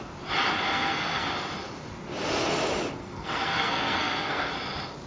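A woman's slow, audible breathing close to a clip-on microphone: about four or five breaths in and out, the longer ones lasting a second or more, with short pauses between.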